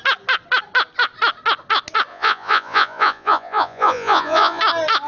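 Two men laughing hard: a rapid run of high-pitched, evenly spaced "ha" bursts, about five a second, with a second, lower laughing voice joining in about three and a half seconds in.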